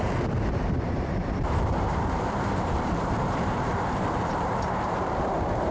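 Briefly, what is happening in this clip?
Steady road and wind noise from a car driving at highway speed, with tyres rumbling and rushing.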